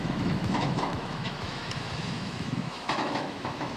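John Deere tractor and high-sided OSG trailer coming along a rough field track: engine running with a low rumble and the empty-sounding trailer body rattling and clanking, with a couple of louder clanks near the end.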